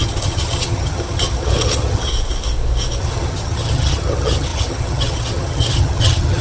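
A Damascus-steel kitchen knife shaving lathered whiskers off the upper lip. It makes a quick run of short, faint scraping strokes, several a second, with brief pauses between them.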